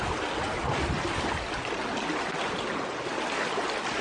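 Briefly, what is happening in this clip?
Small sea waves lapping and splashing against a rocky shore and stone jetty, a steady wash of water with small scattered splashes.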